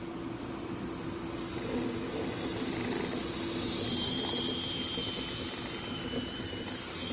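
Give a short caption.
Dryer vent cleaning vacuum running steadily, with a rushing air noise over a constant hum. A thin whistle wavers above it for a while, and the air noise swells and fades in a repeating pattern.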